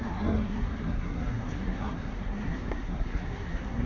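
Steady low outdoor rumble with faint distant voices.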